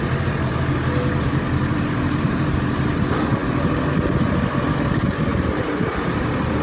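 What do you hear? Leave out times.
Case IH Magnum 285 tractor's diesel engine running steadily.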